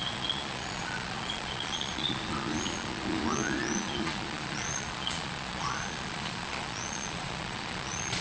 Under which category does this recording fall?
Soundscapes > Urban